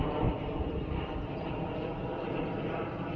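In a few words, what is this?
engine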